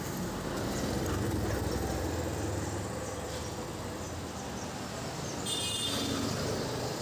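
Road traffic noise: a low rumble that swells about a second in, with a short high-pitched tone about five and a half seconds in.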